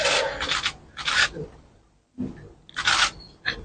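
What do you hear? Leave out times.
A crying man sniffling and wiping his face with a paper tissue close to the microphones.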